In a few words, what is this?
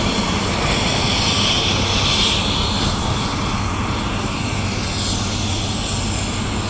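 helicopter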